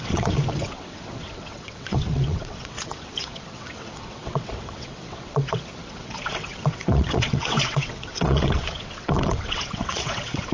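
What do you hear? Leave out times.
Irregular splashes and hollow knocks of a plastic fish-measuring trough and hands working in the water against a kayak hull, used to corral a lingcod at the surface.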